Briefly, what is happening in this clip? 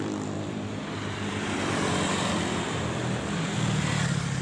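Road traffic passing close by.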